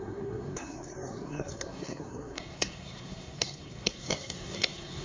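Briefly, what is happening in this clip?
Skewered meat grilling on an electric tabletop grill with an overhead heating element.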